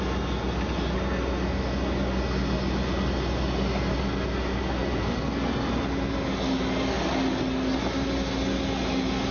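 Excavator engine and hydraulics running steadily while a tiltrotator swings and tilts a compaction wheel through loose soil. A higher steady hum joins the drone about two-thirds of the way through.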